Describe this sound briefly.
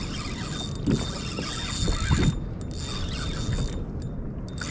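Fishing reel being worked from a kayak, making fast mechanical clicking and whirring in three bursts. A few low thumps and a steady low rumble of water and wind lie beneath.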